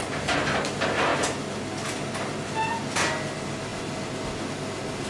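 Background room noise with scattered knocks and clatter, a brief high tone about two and a half seconds in.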